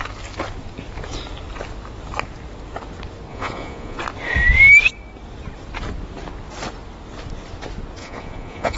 AfricanTide, Igglehorst, Dortmund - Arash greets the German Spring...
Dortmund, Germany, 12 May 2017